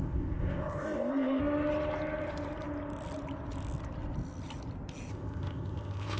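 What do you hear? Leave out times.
A siren wailing, its pitch rising and falling slowly in two long sweeps, over a steady low rumble of wind on the microphone.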